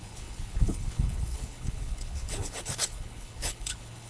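Handling noise: a jacket sleeve brushing close by, then a quick cluster of light clicks and scrapes from about two and a half seconds in as wire and a hand tool are handled on a wooden bench.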